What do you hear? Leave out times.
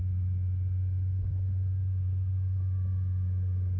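Motorcycle engine under way.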